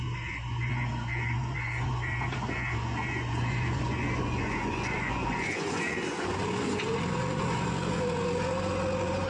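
JCB 3DX backhoe loader's diesel engine running, with its reversing alarm beeping about two and a half times a second. After a cut, the engine revs up and a rising whine settles into a steady tone as the loader bucket is lifted.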